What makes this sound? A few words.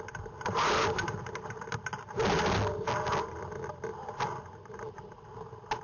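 wind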